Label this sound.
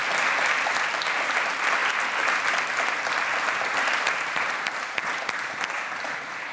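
applause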